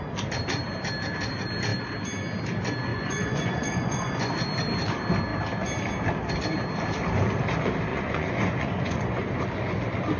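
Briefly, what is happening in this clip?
Model railway train running on the layout: a steady running noise of small wheels on rail.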